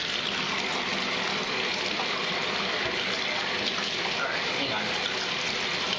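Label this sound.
bathtub tap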